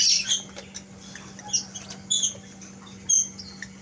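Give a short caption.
Rabbits feeding on fresh leaves: irregular rustling and crunching of foliage, mixed with scattered short, high bird chirps.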